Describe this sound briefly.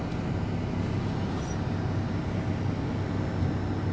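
Ride noise heard inside an articulated Mercedes-Benz city bus under way.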